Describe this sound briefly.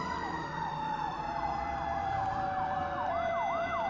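Fire engine sirens cycling through wail, yelp and a fast warble.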